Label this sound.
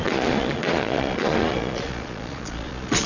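boot stamps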